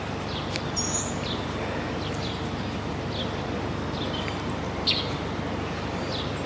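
Outdoor ambience: a steady low background hum with scattered short, high bird chirps throughout.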